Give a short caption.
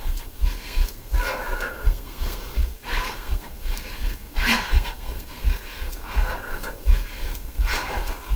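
A woman breathing hard while jogging in place.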